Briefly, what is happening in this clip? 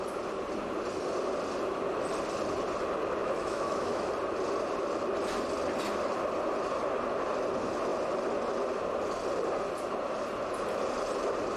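Tram running along its rails, heard from inside the passenger saloon: a steady rumble of wheels and traction equipment with scattered light clicks.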